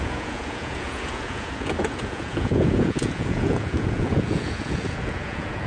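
Wind on the microphone over low outdoor background noise, with a few faint knocks about two and three seconds in.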